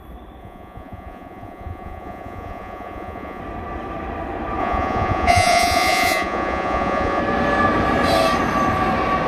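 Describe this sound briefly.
An EP2K electric locomotive hauling a long passenger train, growing louder as it approaches and passes while accelerating on its rheostat (starting-resistor) positions.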